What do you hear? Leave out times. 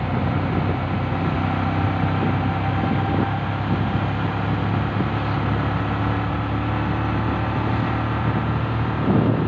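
Engine of a moving vehicle droning steadily at road speed, with wind and road noise.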